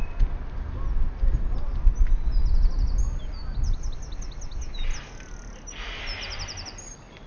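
Wind rumbling on the microphone, with small birds singing quick, high chirping trills from about one and a half to four and a half seconds in.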